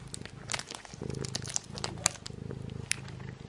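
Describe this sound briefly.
Domestic cat purring steadily up close, with many quick wet clicks from licking and chewing a treat off the floor.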